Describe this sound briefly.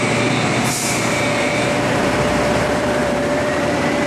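Container crane and yard tractor machinery running steadily and loudly during container discharge.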